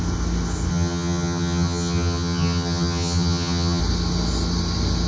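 Steady chirring of insects, with a faint short chirp repeating about every second and a quarter, over a low steady hum.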